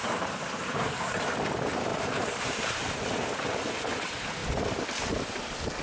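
Wind buffeting the microphone over choppy open water, with waves washing. A few heavier gusts thump about four and a half seconds in.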